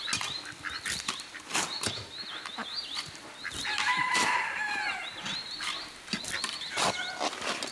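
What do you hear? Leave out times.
Hoe and shovel blades striking and scraping into dry soil in a run of sharp knocks.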